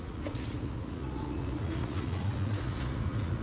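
A steady low hum, with light rustling and clicks as an insulated food-delivery bag is handled and opened.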